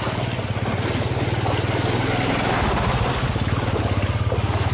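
Vehicle engine running steadily with a fast even pulse as it moves through floodwater, over a continuous rush of water and wind noise on the microphone.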